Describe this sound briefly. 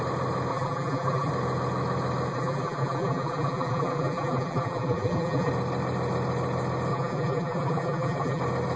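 2011 Freightliner M2 106's 6.7 Cummins ISB diesel idling steadily at about 800 rpm, still cold shortly after a cold start, heard from inside the cab.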